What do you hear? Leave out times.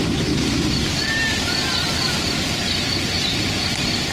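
Outdoor ambience: a steady low rumble with faint high chirping throughout.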